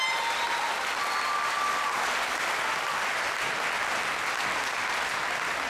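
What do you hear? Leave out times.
Audience applauding after a speech.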